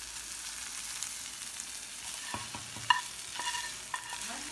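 Shredded chicken sizzling in a frying pan as a spatula stirs it. From about halfway through, the spatula clicks and scrapes against the pan as the chicken is scraped out onto a plate, with one sharp click a little after the middle.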